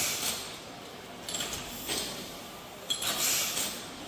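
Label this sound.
steam engine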